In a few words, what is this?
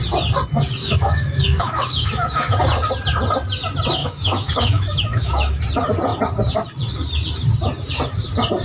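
chicken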